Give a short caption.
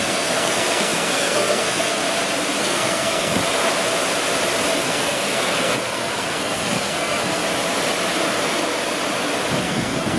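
Steady outdoor rushing noise with a constant machine hum underneath.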